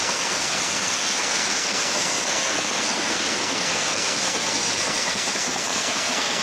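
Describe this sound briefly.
Double-stack container train's well cars rolling past.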